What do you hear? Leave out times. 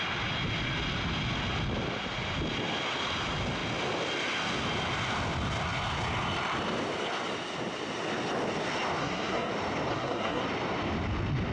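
Boeing 737-400's CFM56 turbofan engines spooling up to takeoff thrust.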